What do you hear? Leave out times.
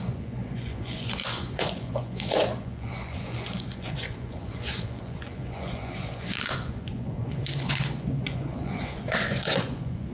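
Knife cutting through a large fish's rib bones while filleting: quiet, irregular crunching and scraping strokes as the blade severs the bones and slides along them.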